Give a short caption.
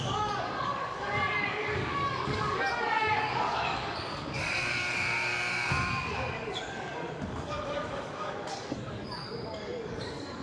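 Indoor basketball game sound in a large gym: a ball dribbled on the hardwood floor, sneakers squeaking and a crowd of spectators talking and calling out.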